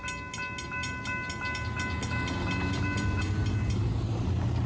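Railroad crossing bell ringing at about three strikes a second while the gates lift, stopping about four seconds in. Under it a low rumble of road vehicles driving over the crossing grows louder.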